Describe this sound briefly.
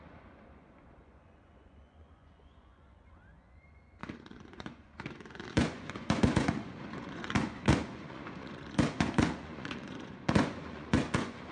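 Fireworks display: aerial shells bursting in a rapid, dense string of bangs.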